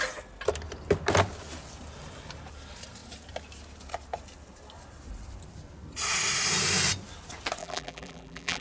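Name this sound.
diesel engine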